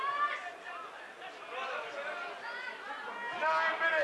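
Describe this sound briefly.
Men's voices calling out and chatting among spectators, with the words unclear, over a steady hiss. The voices come in short spells.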